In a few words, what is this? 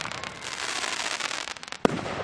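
firework cake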